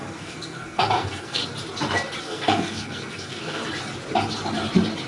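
Water splashing and pouring in a kitchen in uneven gushes, with a light clink of dishes.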